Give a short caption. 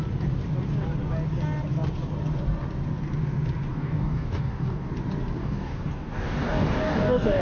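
Steady low hum of an airliner cabin, with passengers murmuring and moving in the background.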